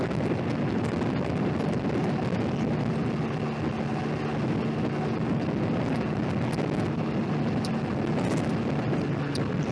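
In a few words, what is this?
motorbike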